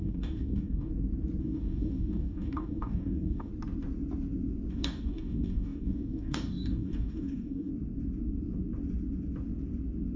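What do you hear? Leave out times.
Steady low rumble of the ferry underway, heard inside the cabin, with sharp clicks of light switches being pressed.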